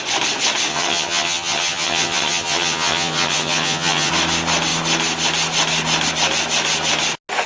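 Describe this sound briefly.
Belt-driven reciprocating frame saw cutting through a log, its blade rasping in a fast, even rhythm of strokes. The sawmill is powered by a Merlin et Cie portable steam engine.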